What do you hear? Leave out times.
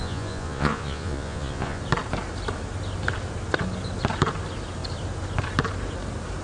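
Basketball bouncing on an outdoor hard court.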